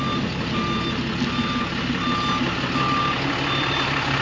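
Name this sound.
reversing beeper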